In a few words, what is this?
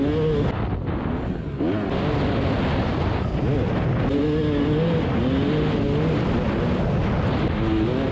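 dirt bike engine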